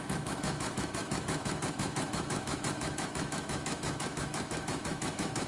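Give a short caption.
CNY E960 computerised embroidery machine stitching a test design, its needle mechanism running in a fast, even rhythm as the hoop carriage moves. This is a test run to check whether the embroidery still shifts out of place.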